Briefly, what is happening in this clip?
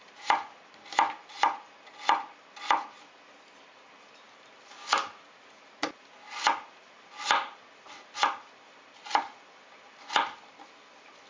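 Kitchen knife chopping onion and daikon radish on a plastic cutting board.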